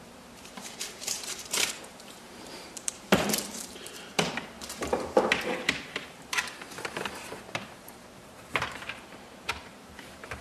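Irregular clicks, taps and knocks of hands handling a laptop: a cable being plugged in and keys being pressed, a dozen or so separate sharp sounds with short gaps between them.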